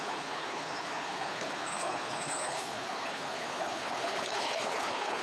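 City street traffic on a wide boulevard: steady road noise of passing cars and a truck, with a brief high squeal a little over one and a half seconds in.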